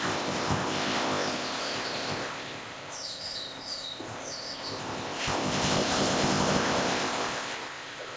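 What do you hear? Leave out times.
Ocean surf: waves breaking and washing in.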